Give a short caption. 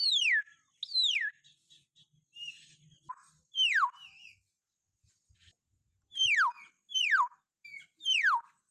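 Kalimantan hill myna (beo) calling.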